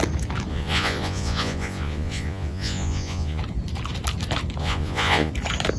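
Dog eating dry kibble, crunching and chewing in quick irregular bites.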